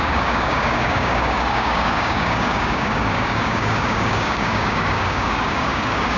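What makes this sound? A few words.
traffic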